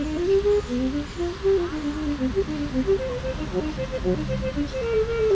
Saxophone player, The Hague
Saxophone player, Lange Vijverberg, The Hague, with traffic, pedestrians, and the Hogvijver fountain in the background. A little windy unfortunately. Binaural recording.